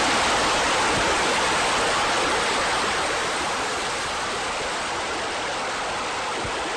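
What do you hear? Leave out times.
Steady rush of falling water, as from a pool's waterfall or spa spillover.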